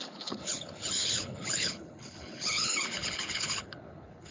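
Small RC rock crawler's electric motor and geared drivetrain whining in several short bursts as it is throttled up a rock face, the whine rising and falling in pitch.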